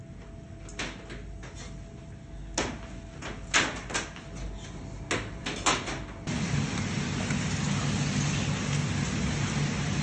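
Scattered sharp knocks and clicks as a heap of red salmon roe is scooped and turned in a plastic tray. About six seconds in, the sound changes abruptly to a steady rushing noise with a low hum.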